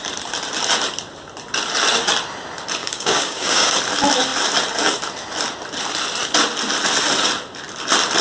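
Plastic instant-noodle packets crinkling and rustling in irregular bursts as they are handled and shuffled in their cardboard box.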